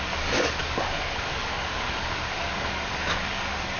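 A metal fork clinks a few times against a small ceramic bowl while picking out whole chipotle peppers, over a steady low hiss.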